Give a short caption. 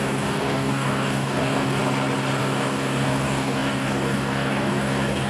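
Agusta A109K2 twin-turbine helicopter climbing away overhead after lift-off.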